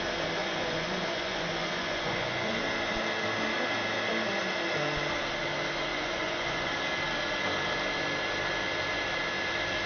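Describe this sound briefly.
Small 300-watt heat gun blowing steadily, a rushing air noise with a steady fan whine, while it dries a wet-applied vinyl sticker on an acrylic plate.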